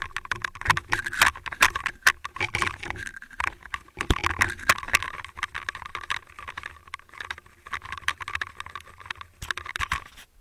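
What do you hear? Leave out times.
Water rushing and splashing over a Water Wolf underwater fishing camera as it is hauled up to the surface on the line.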